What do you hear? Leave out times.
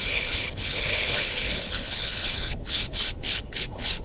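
Hands rubbing and scrubbing a wet rubber drain valve plug from a twin-tub washing machine in quick, repeated strokes, with a couple of short pauses.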